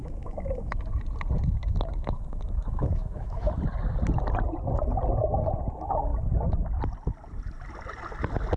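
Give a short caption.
Sea water heard from underwater: muffled sloshing and gurgling with many short clicks and bubble sounds.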